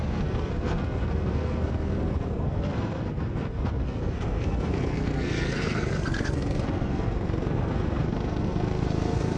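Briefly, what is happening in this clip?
Go-kart engine running hard, heard from the driver's seat.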